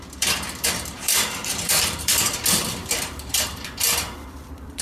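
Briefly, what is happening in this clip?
Amazon parrot's beak clicking and rattling against a metal clip and the bars of its cage, in irregular sharp clicks.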